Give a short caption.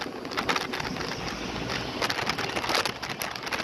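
Lime electric kick scooter riding over city pavement, its wheels and frame rattling and knocking over bumps in a steady stream of sharp knocks.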